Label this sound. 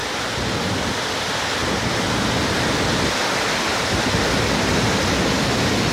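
waterfall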